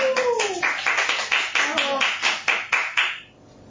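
Hand clapping in quick, even claps, about six a second, applauding the end of a poem reading, with a voice calling out over it twice. The clapping stops about three and a half seconds in.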